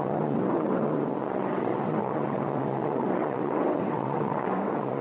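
Avro Lancaster's four Rolls-Royce Merlin V-12 piston engines running together in a steady, even drone.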